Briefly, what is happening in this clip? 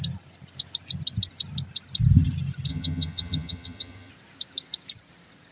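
Pipit nestlings begging at the nest with faint, rapid, high-pitched peeps in short runs.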